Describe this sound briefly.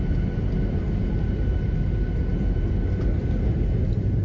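Jet engines of a Boeing 737-800 heard from inside the cabin beside the wing: a steady low rumble.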